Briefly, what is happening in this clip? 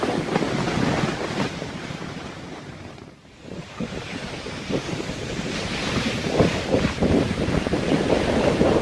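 A sled sliding down a snowy hill: a steady rushing hiss of the sled over the snow, with wind buffeting the microphone.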